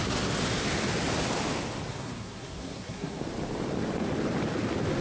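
Sea surf washing onto a beach: a wave's wash swells in the first two seconds, eases off around the middle, then builds again near the end.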